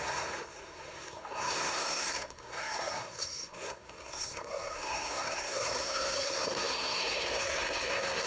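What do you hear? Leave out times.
RC4WD Trail Finder 2 scale crawler's electric motor and gearbox whining as it drives over loose slate, in stretches that start and stop.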